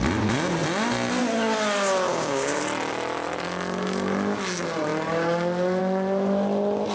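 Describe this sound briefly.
Drag-racing street cars' engines revving hard and accelerating down the strip. The pitch climbs again and again with sharp dips, like quick gear changes, in two similar runs.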